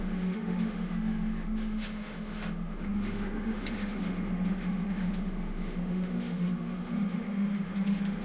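A steady low hum, with scattered crackling clicks over it.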